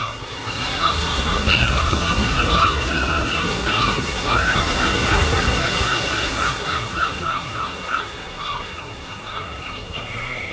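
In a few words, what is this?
bird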